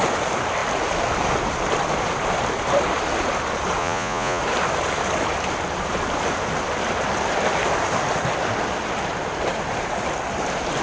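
Steady rushing of a fast-flowing, flood-swollen river.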